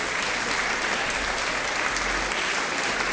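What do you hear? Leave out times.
Concert audience applauding steadily: dense, even clapping with no break.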